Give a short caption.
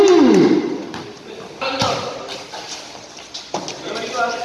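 A loud shouted call from one voice.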